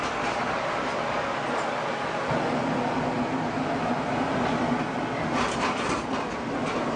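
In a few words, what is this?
space heater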